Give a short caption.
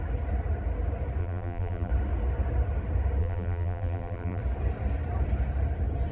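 ScotRail Class 385 electric multiple unit running, heard from inside the vestibule: a steady, loud low rumble of wheels and running gear with a faint hum from the traction motors.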